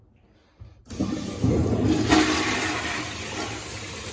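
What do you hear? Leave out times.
Gerber rear-spud toilet flushed by its flushometer valve.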